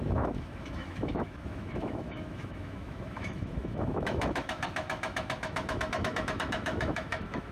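Hydraulic breaker on a Hidromek excavator hammering rock: after a few single knocks over the machine's running diesel, it hammers in a fast, even rhythm of about ten blows a second for some three seconds, starting about four seconds in, then stops.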